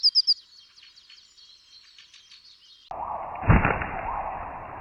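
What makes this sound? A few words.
bird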